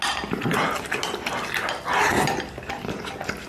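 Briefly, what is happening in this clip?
Wooden chopsticks clattering and scraping against a ceramic bowl in repeated bursts, as rice mixed with tofu and tomato-and-egg is stirred and shoveled into the mouth.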